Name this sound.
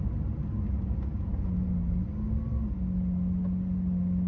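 car engine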